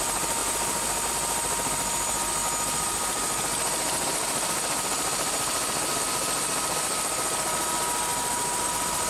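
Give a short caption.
Helicopter engine and rotor running on the ground before lift-off, heard from inside the cabin: a steady, unchanging noise with a high whine over it.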